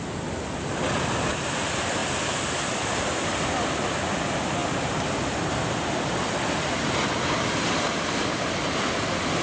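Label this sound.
ocean surf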